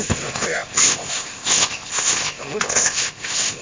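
Footsteps crunching on packed snow, about five steps roughly two-thirds of a second apart, with quiet voices talking underneath.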